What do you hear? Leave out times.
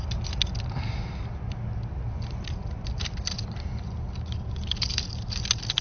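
Irregular clicks and light metallic rattles as a pike is held by the lower jaw and a swimbait's treble hooks are worked free of it, over a steady low rumble.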